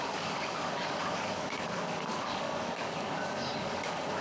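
Cashew nuts deep-frying in hot oil in a skimmer held in a wok: steady sizzling with scattered small pops and crackles.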